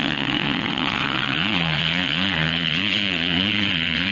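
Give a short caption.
Off-road racing motorcycles (enduro/motocross bikes) running on the course, several engines at once, their pitch rising and falling over and over as the riders rev and shift.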